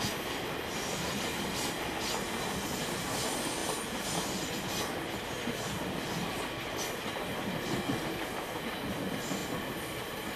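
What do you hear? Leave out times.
VIA Rail's The Canadian, its stainless-steel passenger cars rolling past at speed: a steady rumble of steel wheels on rail with scattered clicks over the rail joints.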